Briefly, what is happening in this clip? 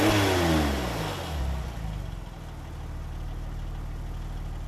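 Porsche 911 Turbo (996) twin-turbo flat-six through a Remus aftermarket exhaust, filmed at the tailpipes.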